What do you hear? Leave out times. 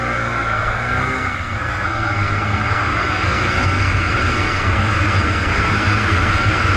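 Suzuki GZ250's single-cylinder engine running under way.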